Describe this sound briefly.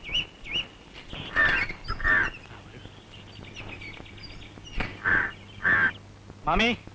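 Birds calling.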